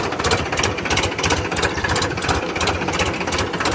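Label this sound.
tractor engine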